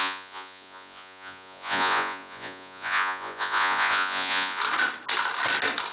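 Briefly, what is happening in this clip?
Irregular metallic clicks, clinks and scrapes of a lock-picking tool being worked in the keyhole of an Auno 6+6 lever lock, the steel levers and tool clattering against each other.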